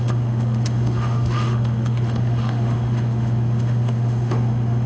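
Light metallic clicks and clinks as a short steel machine reamer is handled and set in place for reaming a hole, over a steady low hum.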